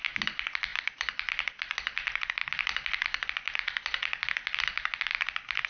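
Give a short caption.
Fast typing on a Womier RD75 aluminum mechanical keyboard with its stock pre-lubed linear switches and pre-installed PE foam: a dense run of quick, higher-pitched clacks, similar to Legos.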